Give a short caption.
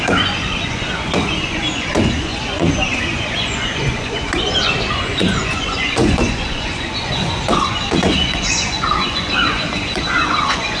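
Many birds calling at once, short chirps and whistled notes overlapping throughout.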